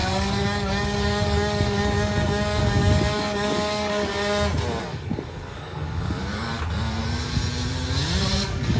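Dirt bike engine held at steady high revs for about five seconds, then breaking off and revving up and down repeatedly as the bike launches and climbs the hill under load.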